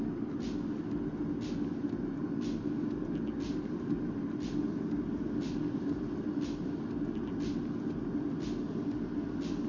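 Propane-fired smelting furnace burner running flat out with a steady, deep roar. Irregular light ticks sound over it every second or so.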